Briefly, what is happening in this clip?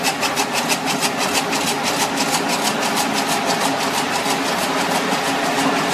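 Helical tomotherapy unit running during irradiation, its ring gantry rotating: a steady mechanical hum with a fast, fine ticking on top.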